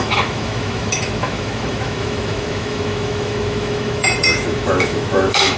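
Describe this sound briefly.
Glass measuring cups clinking against each other and being set down on a wooden cutting board, with a stir stick tapping inside a cup.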